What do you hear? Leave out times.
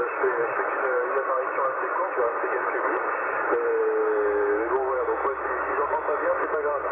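Another station's voice received over CB channel 27 in upper sideband, coming through a Yaesu FT-450 transceiver's speaker: talk that runs on without a break, thin and narrow-band, as single-sideband radio sounds.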